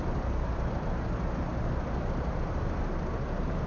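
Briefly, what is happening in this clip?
City street traffic.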